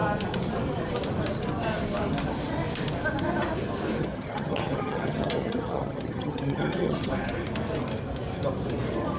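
Indistinct murmur of voices in a room, with frequent irregular sharp crackles and pops from a burning wood fire.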